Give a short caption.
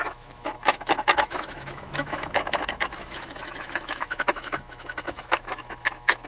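Irregular clicks, taps and light scrapes of a small metal hand tool and parts against an aluminium instrument chassis, as the front-panel terminal hardware is worked loose or fitted. A faint steady hum sits underneath.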